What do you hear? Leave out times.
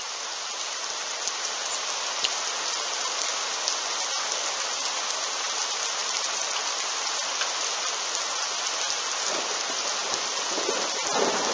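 Steady heavy rain falling.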